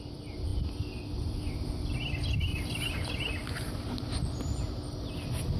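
Insects chirping outdoors, with a short run of quick chirps about two to three seconds in. Soft low bumps come from the handheld phone being moved.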